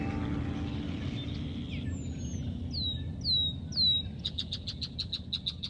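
Bird calls: four quick downward-sweeping whistles, then a fast run of repeated high notes, about six a second. Under the calls, a low drone fades away in the first couple of seconds.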